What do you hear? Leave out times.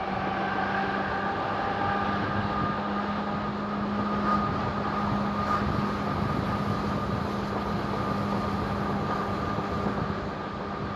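Hamburg U-Bahn DT3-E train 875 running on the track, its traction drive whining in several tones at once over rail noise.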